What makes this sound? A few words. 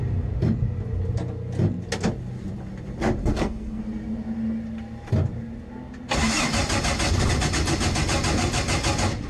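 starter motor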